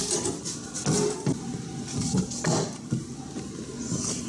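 Scattered knocks and rustling of movement in a truck's cab as a person climbs into the driver's seat, about five sharp knocks with the loudest about a second in.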